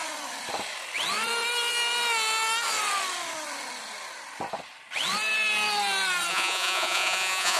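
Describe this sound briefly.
Electric hand planer shaving a wooden beam in repeated passes: a whining motor that sags in pitch as the blades bite into the wood and rises again between strokes.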